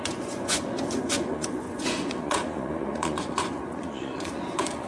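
Metal fork clicking and scraping against a plate while mashing cooked potato, with two sharper knocks about halfway through and near the end, over a steady low background noise.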